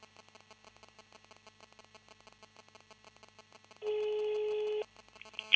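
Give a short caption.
Telephone ringback tone heard on the calling line.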